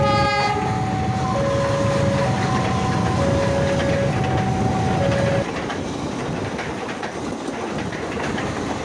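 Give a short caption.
Level-crossing warning alarm sounding its two alternating notes over the low rumble of a passing KAI diesel locomotive.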